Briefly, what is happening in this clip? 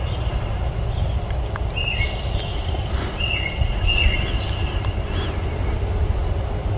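Outdoor lakeshore ambience: a steady low rumble of wind on the microphone.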